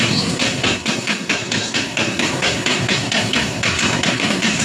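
Taka tak being chopped: two flat steel spatulas striking a large iron tawa griddle in a fast, steady clatter, about five to six metal clanks a second.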